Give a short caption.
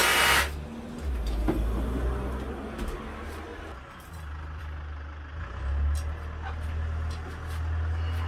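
Jigsaw cutting through an aluminium LED channel profile.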